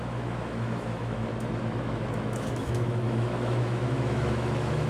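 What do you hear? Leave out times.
Lakewood S-223 box fan with a Westinghouse motor running, a steady rush of air from its plastic blades over a strong, steady motor hum.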